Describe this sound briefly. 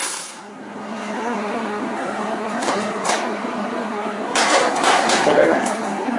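MIG welding arc crackling steadily while tack welds are laid on the corners of steel square tubing, in several runs with short breaks between them and a few brighter, hissier spells.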